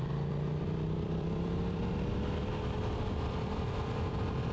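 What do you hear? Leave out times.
Yamaha R7's 689 cc parallel-twin engine through an Akrapovic exhaust under way on the road.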